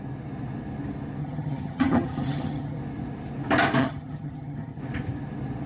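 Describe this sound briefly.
Kitchen scissors snipping around a slice of bread to cut out its centre.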